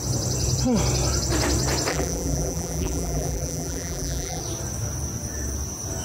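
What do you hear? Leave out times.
A steady high-pitched insect drone, with scattered sharp clicks and knocks from hands and tools on the ladder and metal roof.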